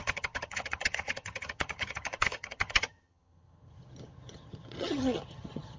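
A fast run of sharp clicks, like rapid typing on a keyboard, for about three seconds; it stops abruptly, and a low steady hum follows, with a brief gliding sound near the end.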